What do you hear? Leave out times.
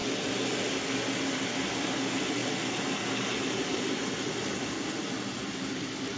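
Model train of diesel locomotives and boxcars rolling along the layout track.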